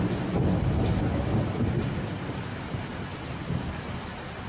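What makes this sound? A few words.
thunder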